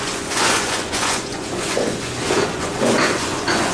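Plastic bag rustling and crinkling with a few irregular knocks as barbell collars are handled and packed into it.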